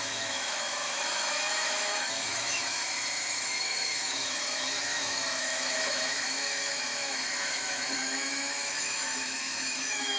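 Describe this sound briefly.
Parkside 20 V cordless circular saw running through a long cut in wood, its motor pitch wavering up and down as the load changes. The saw is on a part-charged battery that is running flat.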